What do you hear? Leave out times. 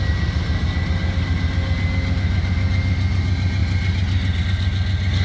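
Diesel freight locomotives passing with a deep, pulsing engine throb.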